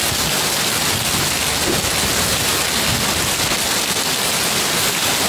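Steady rushing water noise of a muddy flash-flood surge pouring over a concrete check dam and down a rocky channel in the rain.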